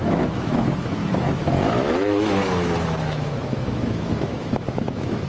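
Two-stroke trials motorcycle engine blipped in a quick burst that rises and falls in pitch about one and a half seconds in, then running low with a string of sharp clicks.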